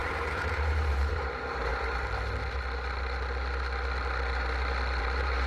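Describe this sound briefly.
Portable fire pump engine running loud and steady.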